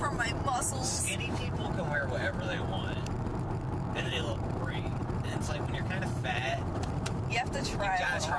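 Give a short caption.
Steady road and engine rumble inside a moving car's cabin, with voices talking over it.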